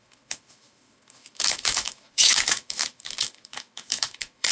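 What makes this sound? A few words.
card pack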